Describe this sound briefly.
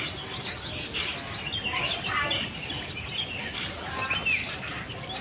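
Rural outdoor ambience of birds chirping and calling.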